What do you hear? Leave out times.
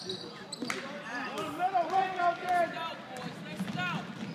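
Basketball bouncing on a gym's hardwood court during play.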